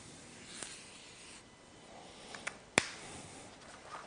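Felt-tip marker squeaking and rubbing faintly on flip-chart paper as circles are drawn, then a few small clicks and one sharp click about three seconds in.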